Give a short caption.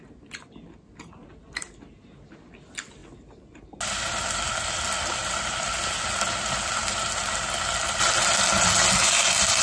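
Soft clicks of chopsticks picking at a plastic takeout tray.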